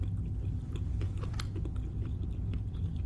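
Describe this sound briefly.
A person chewing a mouthful of deep-fried empanada with pork-and-cheese filling, close to the microphone.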